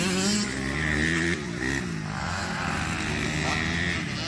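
Motocross bikes racing on a dirt circuit, their engines revving up and falling back in pitch over and over.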